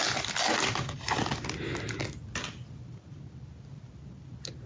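Foil wrapper of a Donruss Optic basketball card pack crinkling as it is pulled open and the cards are drawn out. The crinkling stops about two and a half seconds in, followed by one faint click near the end.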